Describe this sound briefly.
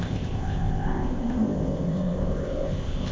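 Nissan 350Z's V6 engine heard from inside the cabin while driven hard, its pitch climbing under acceleration and dropping off again, over and over, over road and wind noise.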